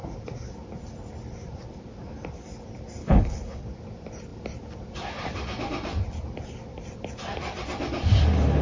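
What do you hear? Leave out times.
Apple Pencil tip tapping and sliding on an iPad's glass screen in light sketching strokes.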